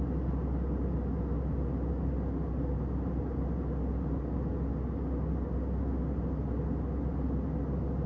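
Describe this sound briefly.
Steady cabin noise of an Airbus A320 airliner in flight: an even, low rumble of engines and rushing air that does not change.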